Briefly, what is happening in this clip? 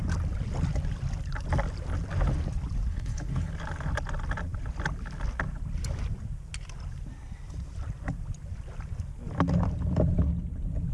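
Strong wind buffeting the camera microphone on an open boat.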